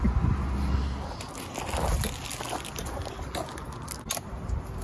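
Gloved hands working rubber fuel hoses onto a small plastic inline fuel filter on an outboard engine: faint crackling and small handling clicks, with one sharper click about four seconds in.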